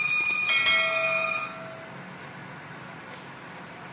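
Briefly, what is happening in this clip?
Metal lathe cutting a large iron workpiece.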